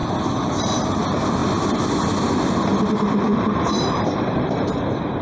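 Passenger train hauled by an EP08 electric locomotive passing close by, its coaches rolling past with a steady rumble of wheels on the rails that swells a little about two and a half to three and a half seconds in.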